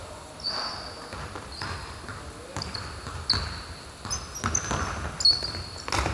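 Basketball bouncing on a hard court, a string of thuds that grows busier and louder in the second half, with many short high squeaks of sneakers on the floor.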